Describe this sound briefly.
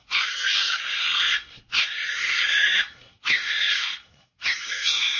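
A cat caterwauling: a few short cries.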